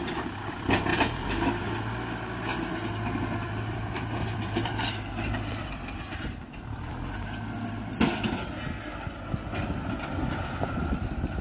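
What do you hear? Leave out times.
Kubota M6040 tractor's diesel engine running under load as it pulls a disc plough through dry, brushy ground.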